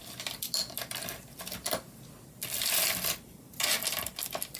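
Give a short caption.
Metal costume jewelry being handled and set down: a run of small clicks and clinks.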